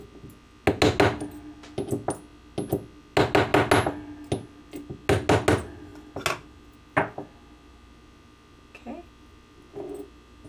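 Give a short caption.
Rawhide mallet striking a steel dapping punch, driving a small metal piece into a dapping block to dome it. The blows come in quick groups of three to five.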